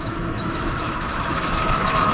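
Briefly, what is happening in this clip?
Road noise of moving along a rough dirt village road.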